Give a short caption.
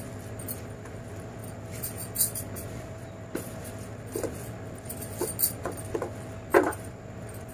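A hand mixing and squeezing rice and chicken on a steel plate: scattered soft squishes and small clicks of fingers and food against the metal.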